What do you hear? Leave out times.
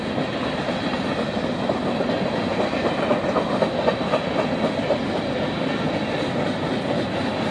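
Freight train passing at a grade crossing.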